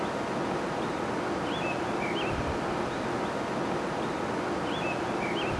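Steady outdoor hiss with faint, short, high chirps that come back in the same pattern about every three seconds.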